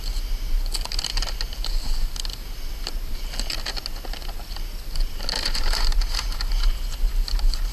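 Paper release liner from ice and water shield crinkling and rustling as it is crumpled and rolled up by hand. It comes in three bursts, the loudest about five seconds in.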